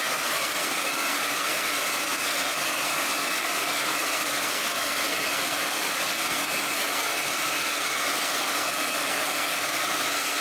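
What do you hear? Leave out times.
Handheld hair dryer running steadily, a continuous rush of blown air with a faint steady whine, drying freshly applied Mod Podge glue on a paper collage.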